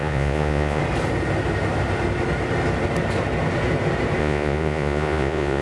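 Volvo B7TL double-decker bus heard from inside the upper deck: its rear-mounted six-cylinder diesel and drivetrain running steadily on the move, a constant low rumble with a faint steady whine over it.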